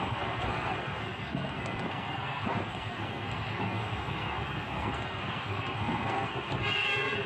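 Steady running noise of a moving train heard from inside the carriage, with a brief higher tone about six and a half seconds in.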